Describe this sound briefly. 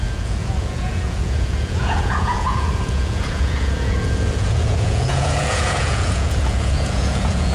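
Jeep Wrangler YJ engine working in low gear as it crawls down into and through a dirt hole.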